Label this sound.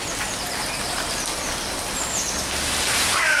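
crow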